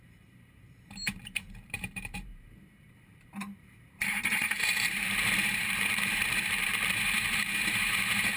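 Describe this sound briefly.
A few scattered clicks and knocks.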